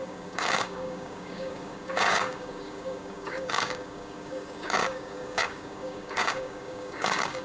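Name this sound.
MIG welder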